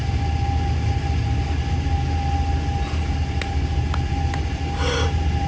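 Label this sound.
engine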